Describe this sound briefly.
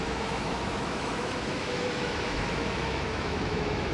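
Boeing 777-300's Rolls-Royce Trent jet engines running as the airliner rolls along the runway.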